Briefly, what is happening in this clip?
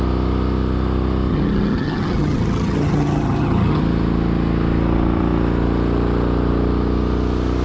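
Kawasaki Vulcan 1700 Vaquero's V-twin engine running under way, heard from on the moving motorcycle.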